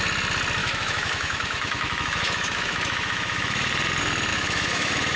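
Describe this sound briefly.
Mahindra Alfa Plus three-wheeler's engine running steadily at idle.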